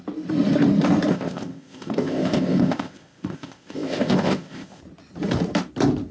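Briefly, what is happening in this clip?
Garden hose being pulled by hand off a Hozelock 2-in-1 hose reel, the plastic drum turning and rattling with clicks on each pull, in a dozen or so pulls until the reel is empty.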